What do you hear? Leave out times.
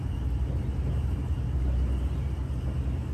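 Small open-top sightseeing rail cart running through a tunnel.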